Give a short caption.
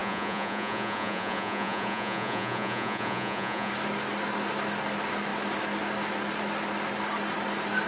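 Steady mechanical room hum, with a few faint, light clicks of small brass clock wheels and arbors touching the movement plate as they are set in place.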